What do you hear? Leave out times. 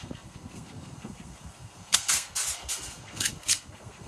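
H&K P8 6mm soft-shooter BB pistol being worked and fired.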